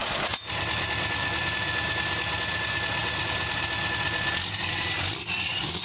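Scania V8 truck engine running through a short, open side-exit exhaust pipe, with a steady high whistle over it. About four seconds in it is given throttle: the low exhaust note gets stronger and a high whine starts climbing in pitch.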